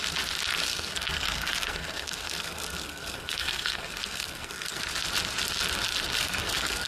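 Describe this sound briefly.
Bicycle rolling along a rough gravel track: the tyres crackle over loose grit and stones in a dense patter of small clicks, over a low rumble.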